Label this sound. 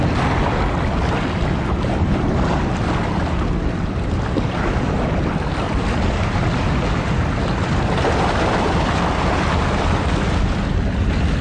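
ship engine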